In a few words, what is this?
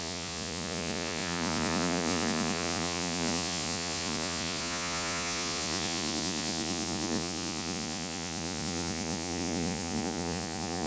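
floor grinder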